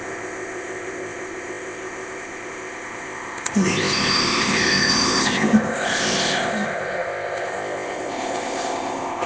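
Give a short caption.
Stepper motors of a desktop pick-and-place machine whining as its gantry head moves.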